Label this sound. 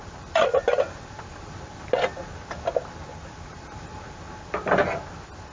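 tin can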